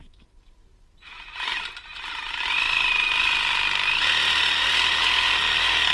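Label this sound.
reciprocating saw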